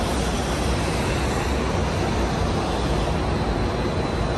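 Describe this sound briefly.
City buses and cars passing close by in traffic: steady engine and road noise, with a faint high whine.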